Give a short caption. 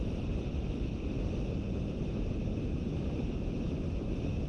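Steady wind rushing and buffeting over a GoPro's microphone during a fast downhill bicycle descent, a constant deep rumble with a steady higher hiss above it.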